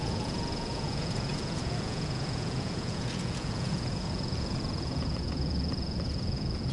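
Steady background ambience: a continuous high-pitched, fluttering trill over hiss and a low rumble, with a few faint ticks.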